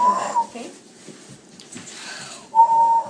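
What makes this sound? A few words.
whistling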